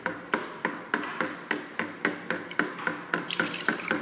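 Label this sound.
stirring rod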